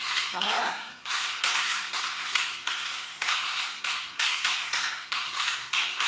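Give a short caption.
Toddler's plastic roller skates clattering on a hard wooden floor as he shuffles and steps: a string of irregular sharp knocks.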